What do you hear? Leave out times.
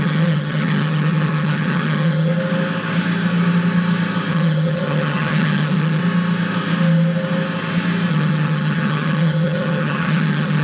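1:6 scale Armortek Sherman tank model running on a stand.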